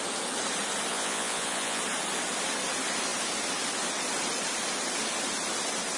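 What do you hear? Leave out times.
Water spilling over a dam's stepped concrete spillway and churning over the rocks below.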